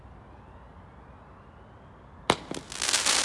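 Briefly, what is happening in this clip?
Skycrafter Thermo Shock firework firing.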